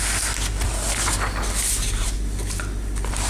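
Paper rustling and brushing as sketchbook pages are handled and turned, in a few irregular scratchy bursts, over a steady low hum.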